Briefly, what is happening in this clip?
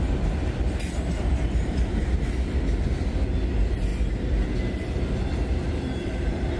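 Diesel freight train passing close.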